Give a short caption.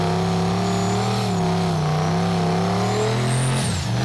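Turbocharged Fox Body Mustang engine held at high revs during a smoky burnout, its rear tyres spinning on the pavement. The revs waver steadily, with a high whistle rising over the engine now and then.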